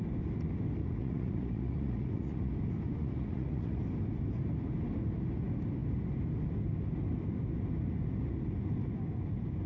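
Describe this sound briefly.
Steady, loud, low cabin rumble of a Boeing 737's engines and airflow, heard inside the cabin on approach with the flaps extended.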